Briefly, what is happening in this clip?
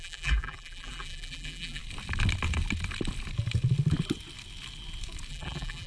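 Speargun firing underwater.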